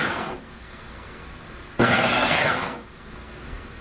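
Countertop food processor pulsed in short bursts, its blade chopping shredded cheddar and cream cheese together. One burst dies away about half a second in and another runs for about a second from two seconds in, the motor whine rising and then falling each time.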